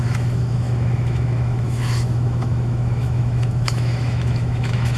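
A page of a thick-paged photobook being turned by hand: a soft paper swish about two seconds in and a light tap near four seconds, over a steady low hum.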